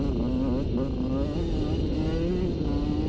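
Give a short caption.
Motocross bike engine heard onboard, revving hard on a dirt track.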